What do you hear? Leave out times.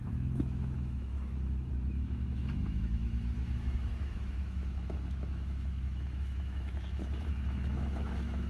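Jeep engines running over a deep low rumble as the vehicles crawl over trail rocks, the engine pitch rising and falling again and again with the throttle.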